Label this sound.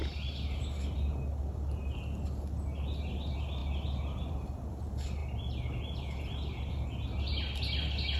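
songbird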